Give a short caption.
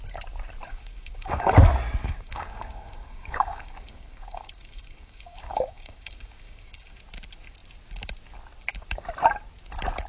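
Water sloshing and bubbling as heard by an underwater camera.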